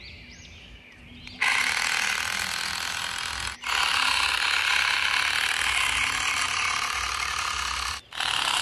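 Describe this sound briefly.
Small electric motor and plastic gearbox of a toy truck whirring in long spells.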